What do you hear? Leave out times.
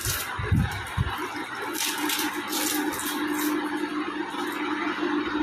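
Plastic pull-string manual food chopper full of chopped onion being handled.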